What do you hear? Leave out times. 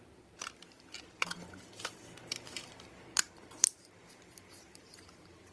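A plastic tub of slime being opened and handled.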